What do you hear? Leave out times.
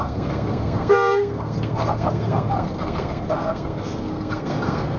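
Steady engine and road noise inside the cab of a moving coach bus.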